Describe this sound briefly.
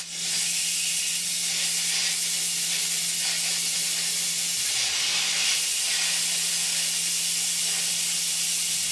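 CNC mill drilling a pin hole with a small carbide drill under coolant: a steady hiss of coolant spray over the steady hum of the spindle.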